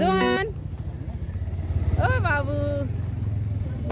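A vehicle engine running steadily with a low rumble, coming in about half a second in, with short bursts of voices at the start and again about two seconds in.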